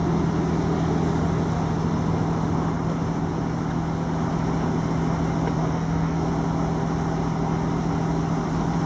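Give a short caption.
A vehicle engine idling steadily, a constant low hum with no change in speed.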